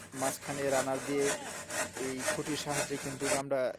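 Handsaw cutting through a bamboo pole in repeated back-and-forth strokes, breaking off abruptly a little before the end.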